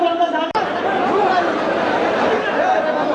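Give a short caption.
Several people talking at once in a crowded hall, with a man's voice speaking over the chatter.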